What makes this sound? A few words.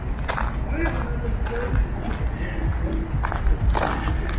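footsteps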